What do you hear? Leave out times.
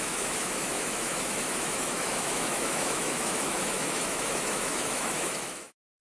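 Heavy rain pouring steadily onto a flooded street and pavement, a loud even wash of water noise.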